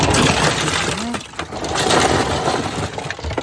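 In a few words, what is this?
filter media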